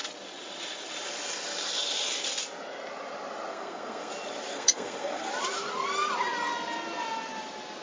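Metal shopping carts rolling and rattling over asphalt for about two seconds, followed by a click and then a wailing tone that rises and then slowly falls.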